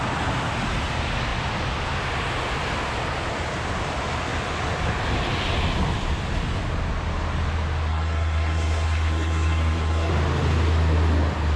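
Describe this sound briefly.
Freeway traffic on rain-soaked lanes: a steady hiss of tyres on wet road.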